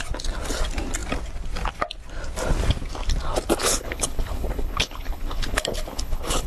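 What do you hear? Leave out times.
Close-miked mouth sounds of eating braised pork and wide glassy noodles: wet chewing, biting and lip smacks.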